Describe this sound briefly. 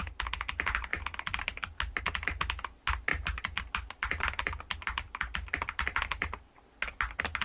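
Continuous typing on a modded Epomaker EP84 mechanical keyboard: a dense run of keystrokes broken by a few brief pauses. The board has Akko CS Silver linear switches and Sumgsn MG Black SA-profile PBT keycaps, with an EVA-foam and tape-modded case and plumber's-modded stabilizers for a damped sound.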